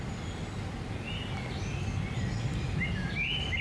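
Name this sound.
songbird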